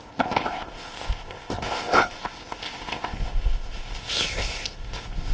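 Footsteps scuffing on gravel and the rustle and swish of nylon tent fabric as a tipi tent is pulled out of its stuff sack, with a few light clicks and knocks of its parts.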